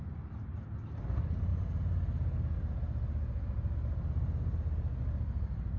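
Motorcycle engine running, getting louder about a second in.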